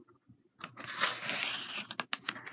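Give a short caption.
A paper page of a picture book being turned.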